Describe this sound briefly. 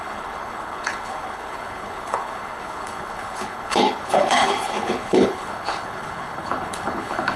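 Metal ladle and strainer clinking against cups while acrylic pour paint is stirred and transferred.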